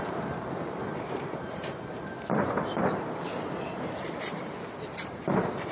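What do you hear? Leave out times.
Fireworks bursting: six sharp bangs falling in three close pairs, each bang trailing off in a short echo.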